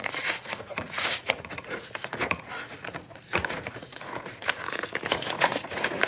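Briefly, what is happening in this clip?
Cardboard and clear plastic packaging of a Pokémon Champion's Path collection box being handled and pried open: irregular crinkling and rustling with many sharp clicks.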